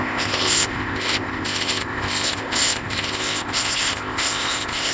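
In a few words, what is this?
fishing reel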